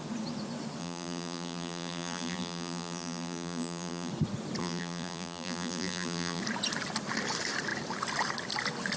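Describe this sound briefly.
Water splashing and sloshing in the shallow margin as a hooked carp thrashes at the surface and is drawn over the landing net.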